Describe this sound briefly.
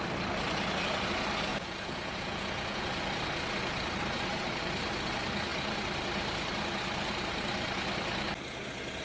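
Heavy engines running steadily, a low hum under a constant rushing noise.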